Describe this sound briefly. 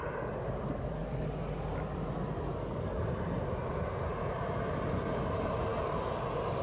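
Single-engine firefighting floatplane scooping water from the river.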